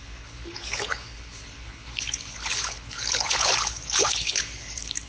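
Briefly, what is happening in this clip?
Shallow muddy water splashing and sloshing in irregular bursts as hands and legs move through it grabbing at fish.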